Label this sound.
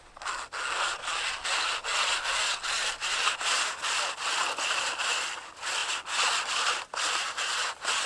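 wire in pipe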